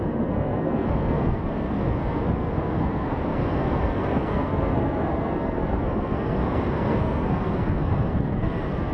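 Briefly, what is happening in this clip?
Steady, loud wind rushing over the microphone from the airflow of a paraglider in flight.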